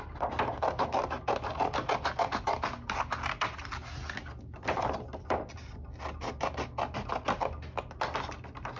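Scissors snipping through a laminated plastic sheet: a quick, irregular run of short crisp cuts, with a brief pause about halfway.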